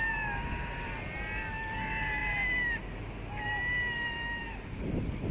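Herring gulls giving a series of drawn-out mewing calls, several overlapping, with a buffet of wind on the microphone near the end.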